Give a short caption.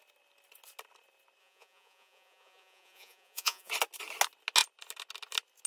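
Knife cutting and scraping aloe vera leaves over a bowl.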